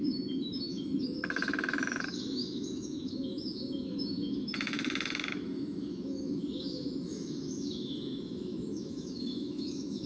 Pamber Forest Nature Reserve, Silchester UK - Greater Spotted Woodpeckers drumming
There is talk of Lesser Spotted Woodpeckers in this location, ( I didn't see one). I spent the second of two mornings in this wonderful wood listening to Greater Spotted Woodpeckers drumming, it is their time I think. Sony M10 inside a parabolic reflector, an unedited recording including me making adjustments and rustling about.